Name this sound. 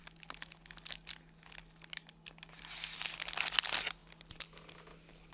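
paper wrapper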